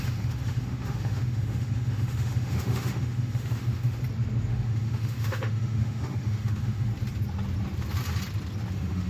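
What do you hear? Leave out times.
Bus engine and road noise heard from inside the moving bus: a steady low rumble with scattered rattles and knocks.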